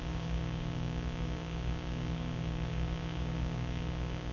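Loud, steady electrical mains hum with a buzzy edge, unchanging throughout, from the recording chain rather than from anything on screen.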